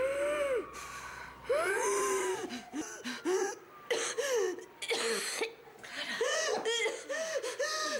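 A woman's high-pitched, distressed whimpering and sobbing gasps, short cries that come quicker and closer together in the second half.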